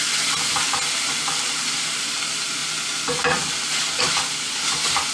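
Tuna filling sizzling as it fries in a metal pot, stirred with a wooden spatula that scrapes through it and knocks sharply against the pot a few times. The loudest knock comes about three seconds in.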